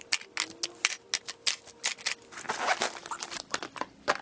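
Small items being handled and packed into a zippered pouch: a quick, irregular run of sharp clicks and taps, with a short rustle about three seconds in.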